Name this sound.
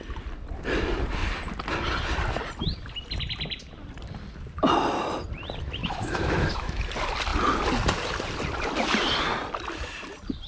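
water splashing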